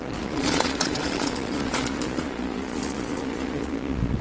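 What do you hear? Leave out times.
Small plastic craft beads clicking and rattling against each other as they are tipped from a clear plastic bag into a hand and sifted with the fingers, with the bag crinkling.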